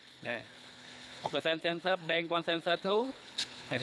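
Mostly a man talking, with a car engine idling faintly and steadily underneath.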